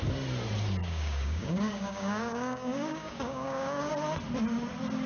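Rally car engine slowing for a hairpin, its pitch falling, then revving hard as the car accelerates away. The pitch climbs in steps, with gear changes about three and a half and four and a half seconds in.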